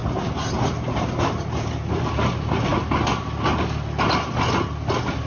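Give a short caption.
Diesel engine of heavy earthmoving machinery running steadily.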